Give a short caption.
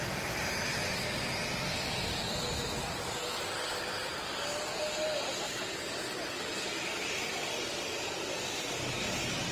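Steady rushing noise at an even level throughout.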